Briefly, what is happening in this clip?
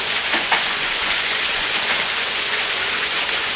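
Steady rain falling, an even hiss.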